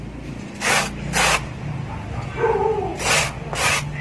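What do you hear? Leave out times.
Styrofoam disc scraped against a concrete floor in about six short strokes, some in quick pairs, rounding off its cut edge.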